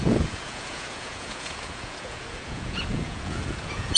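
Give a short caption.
Seagulls flapping their wings close to the microphone.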